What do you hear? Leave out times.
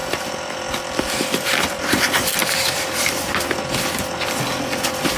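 Soft rustles and light taps of craft paper being handled and sorted on a desk, a few brief clicks scattered through, over the steady hum of an electric fan.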